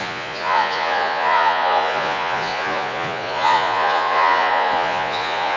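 Game sound from a basketball court: the ball being dribbled on the hardwood floor over steady arena background noise.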